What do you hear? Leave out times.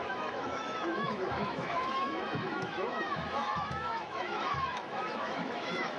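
Crowd of spectators at a stadium, many voices talking and shouting over one another at a steady level, with a few brief high steady tones cutting through.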